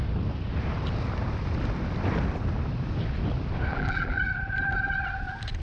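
Wind buffeting the microphone on a downhill mountain bike run, a loud steady rushing. Past the middle a high, steady squeal holds for about two seconds, and a few sharp rattles follow near the end.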